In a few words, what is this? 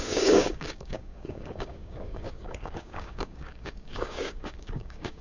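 eating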